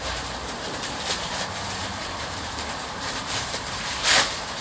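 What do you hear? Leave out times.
Tissue paper rustling and crinkling as it is carefully unsealed and unfolded by hand inside a gift box.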